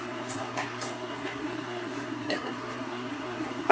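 A steady low hum from a kitchen appliance, with a few faint light taps and a sharper click near the end as a fork pokes vent holes into the tops of unbaked pastry pies in a silicone muffin pan.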